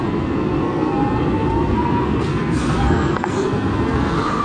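Fire trucks' diesel engines idling with a steady low rumble. Near the end an emergency-vehicle siren starts a falling wail.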